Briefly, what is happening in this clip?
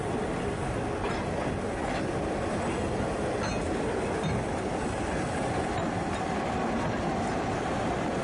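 Passenger train running through a rail yard, heard from on board.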